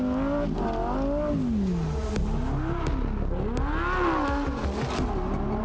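Lamborghini Huracán Sterrato's V10 engine revving hard as the car drifts on snow, its pitch repeatedly rising and falling with the throttle.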